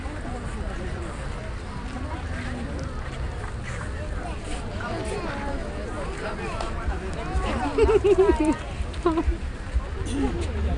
Street Market, Choma, Zambia - Talking to Chitenge traders...
...continuing my stroll among the Chitenge traders... chatting...